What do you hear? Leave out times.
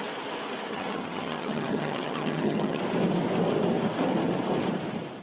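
Heavy rain falling steadily.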